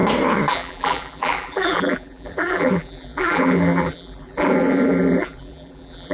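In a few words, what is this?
cat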